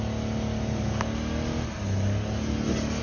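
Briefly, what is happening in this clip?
A vehicle engine running steadily, its low hum shifting up and down in pitch.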